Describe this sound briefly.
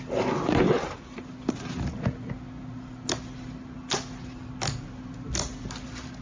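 Hands pressing, poking and kneading slime: irregular sharp clicks and pops of trapped air bursting.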